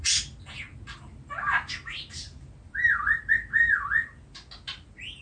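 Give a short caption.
Budgerigar chattering.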